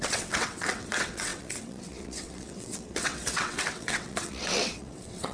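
A deck of tarot cards being shuffled and handled by hand: an irregular run of soft card clicks and flutters, with a short sliding swish near the end.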